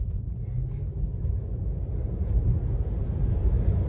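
Low road and tyre rumble inside a Tesla's cabin as it accelerates hard, growing steadily louder with speed; there is no engine note.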